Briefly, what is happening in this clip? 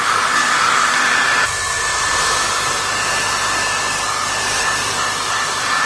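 Hair dryer running steadily.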